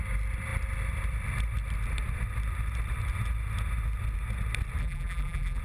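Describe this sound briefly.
Honda VFR750 motorcycle's V4 engine running at a steady cruise, its pitch drifting slowly, under a heavy rush of wind on the microphone, with scattered light ticks.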